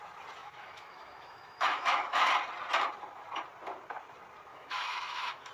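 Morphy Richards countertop oven toaster grill being loaded and set: a burst of metal clatter and scraping about two seconds in as the cake tin goes onto the rack and the door is shut, then a few clicks and a short rasp as the dials are turned.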